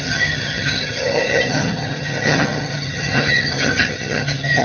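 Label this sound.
knife chopping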